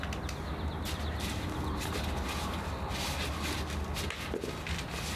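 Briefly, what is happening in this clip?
Scattered light clicks, taps and knocks of plastic seedling containers being handled and set down, over a steady low hum.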